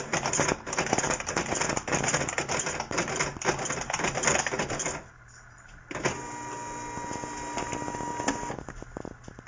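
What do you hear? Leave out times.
OKI Microline 320 Turbo dot-matrix printer printing a line of text, along with typing on a PS/2 keyboard.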